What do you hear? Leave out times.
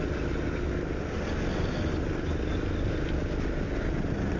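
Go-kart engine at race pace, heard from on board, its pitch rising and falling as the driver accelerates out of corners and lifts into them. A constant low rumble runs underneath.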